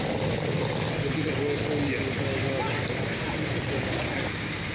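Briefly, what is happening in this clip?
Indistinct voices over a steady low rumble of city street noise.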